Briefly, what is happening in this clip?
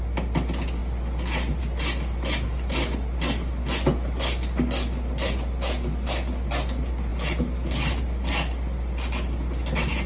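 Hand screwdriver driving screws into a wooden step box.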